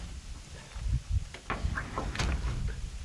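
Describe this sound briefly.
A heavy maple log being rolled and pushed up a wooden plank ramp into a pickup truck bed.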